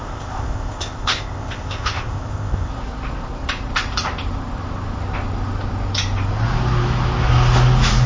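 Light metal clicks and clinks of a breaker bar and socket being handled on the cylinder-head bolts. A low hum comes in about halfway through and grows louder, stepping up slightly in pitch near the end.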